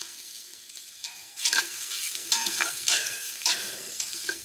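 Chorizo slices sizzling as they brown in a dry stainless steel stockpot, no oil added. From about one and a half seconds in, metal tongs turning them clink and scrape against the pot again and again, with a short metallic ring.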